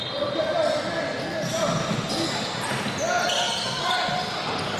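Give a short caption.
Indoor basketball game sounds in a reverberant gym: a basketball bouncing on the hardwood court, short high sneaker squeaks, and players and spectators calling out.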